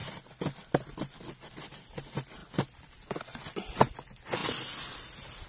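Handling noise from an old wooden beehive and its papery wasp nest: a run of irregular light clicks and knocks, with a brief rustle about three-quarters of the way through.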